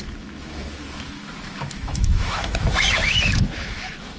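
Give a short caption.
Fishing reel winding in line in short spells with pauses between, as a jerkbait is twitched and retrieved.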